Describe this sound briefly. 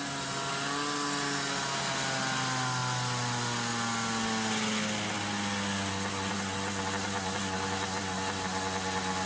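Two-stroke engine fitted with a 40 mm Smart Carb, running on a test stand.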